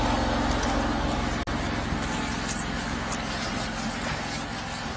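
Engine of a high-pressure sewer jetter running steadily, a low hum that slowly grows fainter. It cuts out for an instant about one and a half seconds in.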